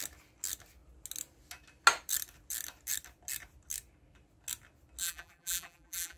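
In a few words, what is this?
ratchet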